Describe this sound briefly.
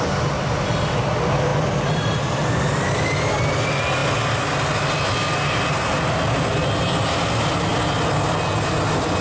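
Airbus A320-214's CFM56 jet engines running as the airliner taxis onto the runway.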